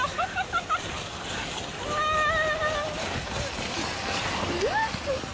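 A plastic sled sliding over packed snow with a scraping hiss, as the riders call out. There is one long held 'ahh' about one and a half seconds in and a rising cry near the end.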